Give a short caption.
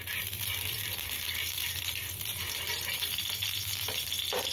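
Ghee sizzling on a hot tawa as it is spread around with a spoon.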